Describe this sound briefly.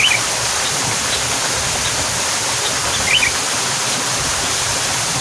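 Steady rush of a small waterfall splashing into a pool.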